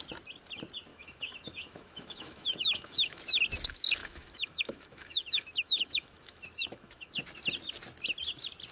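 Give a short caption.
A brood of Wyandotte chicks peeping continuously: many short, high chirps overlapping one another without a break.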